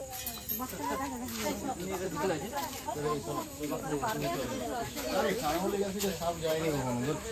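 Several people talking at once in the background, overlapping voices with no single clear speaker.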